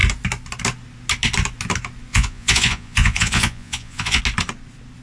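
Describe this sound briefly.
Typing on a Ducky One2 Horizon mechanical keyboard fitted with Drop MT3 Dasher keycaps: runs of quick key clacks broken by short pauses, with a faint steady hum underneath.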